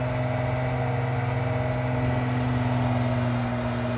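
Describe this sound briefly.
A Dodge Cummins inline-six turbo-diesel makes a full-throttle chassis-dyno pull on nitrous.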